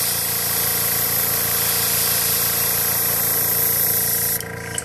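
Iwata airbrush spraying paint: a steady hiss of air with a low, even hum beneath it, both cutting off about four and a half seconds in.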